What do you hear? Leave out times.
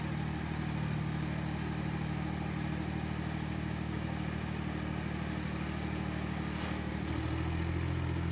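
Iseki TS2810 tractor's diesel engine running steadily as the tractor works a wet paddy field on steel cage wheels.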